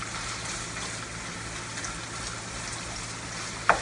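Pork belly and green beans sizzling steadily in a frying pan while being stirred with a wooden spatula, with one sharp knock of the spatula against the pan near the end.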